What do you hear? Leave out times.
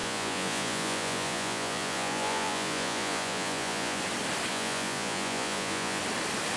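Whitewater rapids rushing, a loud steady wash of moving water that does not let up.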